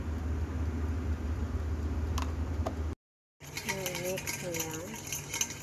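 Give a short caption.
Metal spoon stirring and scraping olive oil and spices in a stainless steel bowl.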